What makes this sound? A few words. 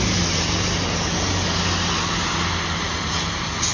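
bus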